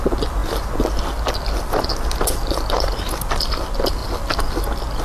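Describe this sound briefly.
Close-miked eating of black stinky tofu: steady chewing and small mouth clicks, broken by about five loud crisp crunching bites.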